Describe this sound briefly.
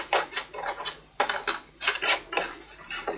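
Small scissors snipping into cardstock.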